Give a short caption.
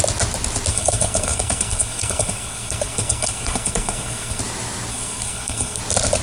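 Typing on a computer keyboard: a run of quick, faint keystrokes.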